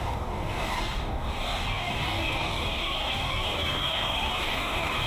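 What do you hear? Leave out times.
Cordless battery-powered caulking gun's motor whirring steadily as it pushes out a bead of windshield urethane, its whine shifting a little in pitch.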